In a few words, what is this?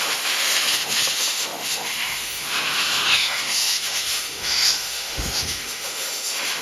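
air hose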